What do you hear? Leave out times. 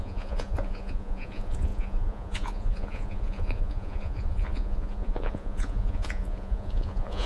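A man chewing and biting into a Roti John, a soft bread roll loaded with chicken filling, vegetables and cheese, with many small scattered wet clicks from the mouth and fingers. A steady low hum runs underneath.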